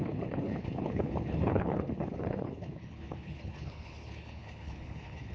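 Wind buffeting the microphone, heavy and gusty for the first half and easing after that. Under it there is a faint steady hum of distant diesel earthmoving machinery.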